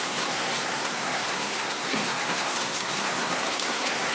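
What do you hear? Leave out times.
Heavy rain pouring down steadily: a dense, even hiss with many scattered sharp drop hits.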